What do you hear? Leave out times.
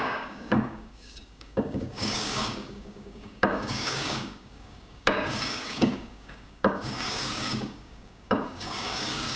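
Block plane shaving a tapered wooden handle.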